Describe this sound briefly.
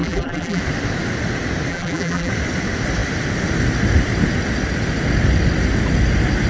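Ocean surf washing onto the beach, with wind buffeting the microphone in uneven low rumbles.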